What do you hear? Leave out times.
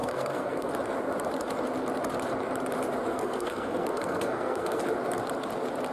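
O gauge model freight train of 60 ft box cars rolling along three-rail track: a steady rumble and clatter of wheels on the rails.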